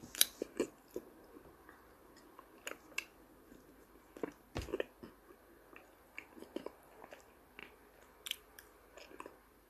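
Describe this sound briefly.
A person chewing ayilo (calabash chalk, an edible clay) paste and crumbs, with sharp, irregular crunching clicks.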